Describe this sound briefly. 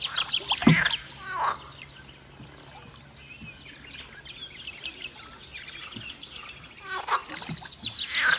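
Frogs calling from the water.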